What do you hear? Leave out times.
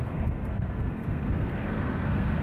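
Boeing 737-800 jet engines on landing.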